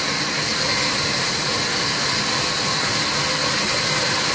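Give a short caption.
Large vertical band saw running steadily with a high hiss as a log on the sliding carriage is fed through the blade.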